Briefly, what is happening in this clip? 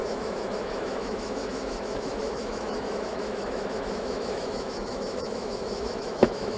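Honeybees buzzing steadily from an open hive, a continuous hum.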